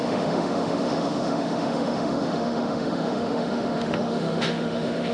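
Steady, even machine-like hum, with a few faint short clicks about four to five seconds in.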